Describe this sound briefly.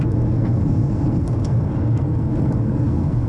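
Car cabin noise while driving: a steady low rumble of engine and tyres on the road, with a few faint ticks scattered through it.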